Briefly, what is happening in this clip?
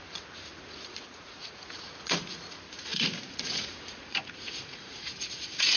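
A few light metal clicks from hand tools.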